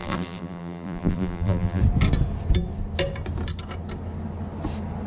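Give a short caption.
Irregular metallic clicks and knocks of a gear wrench working a bolt, over a low steady hum. This is the lower alternator mounting bolt being loosened a couple of turns, so the alternator can be moved to tighten a loose accessory belt.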